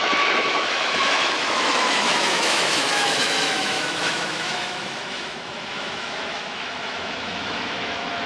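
Boeing 777-300 twin-engine jet climbing out at takeoff power and passing overhead: loud jet engine noise with whining tones that fall in pitch as it goes by, then easing off slightly as it moves away.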